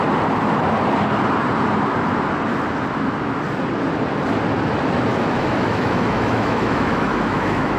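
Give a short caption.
Steady road traffic passing close by on a busy multi-lane road, its tyre noise swelling and ebbing as vehicles go past.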